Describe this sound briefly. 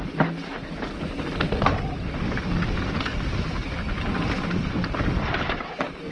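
Propain Spindrift enduro mountain bike descending a dirt trail at speed: wind buffeting the microphone, tyres rolling over dirt and the bike rattling and clattering with frequent sharp knocks over bumps and rocks.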